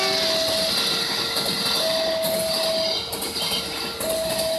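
A train passing close by, its wheels clattering over the rail joints, while the level crossing's warning alarm rings, switching between a higher and a lower tone about once a second.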